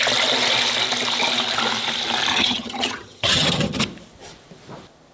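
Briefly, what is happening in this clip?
Hands breading a batter-coated whole chicken in a stainless steel tray of dry crumbs: scattered wet squishes and light taps.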